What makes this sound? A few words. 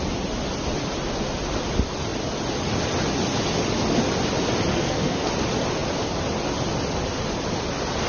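ocean waves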